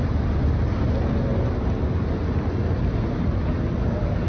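Steady low rumble of wind buffeting the microphone, over city street noise.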